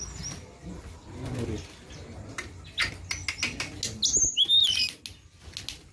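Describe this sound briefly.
Blue flycatcher (tledekan) calling: short chirps and clicks.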